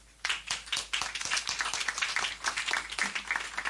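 A small group of people applauding, with separate claps heard, starting about half a second in.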